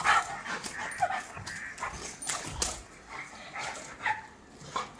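A Rottweiler and a bully kutta greeting nose to nose, with a few brief, faint whines among scattered short clicks and scuffling.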